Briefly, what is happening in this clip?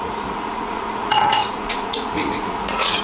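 Metal spoon stirring thick macaroni and cheese in a stainless steel pot, scraping and clicking against the sides.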